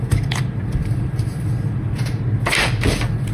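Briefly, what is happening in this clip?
About six sharp plastic clicks and taps from highlighter pens and their caps being handled.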